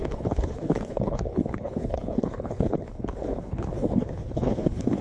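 Hurried footsteps crunching over snow-covered ice, a quick irregular series of crunches, with wind rumbling on the microphone.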